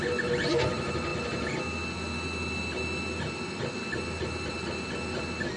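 Monoprice Select Mini V2 3D printer printing: a steady whir with several held whining tones from its stepper motors and cooling fan. About a second in, a louder burst of rising and falling motor tones marks a quick move of the head. The sound drops suddenly to a quieter level near the end.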